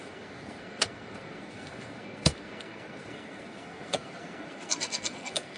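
Stones knocking as they are handled and set into a mud-and-stone wall: three sharp knocks, the loudest about halfway through with a dull thud, then a short quick rattle of clicks near the end.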